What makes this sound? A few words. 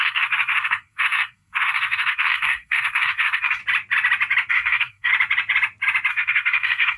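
bulbul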